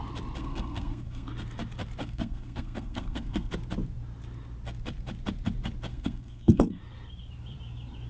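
Felting needle repeatedly stabbing into wool, a quick run of soft ticks several a second, with one louder knock about six and a half seconds in.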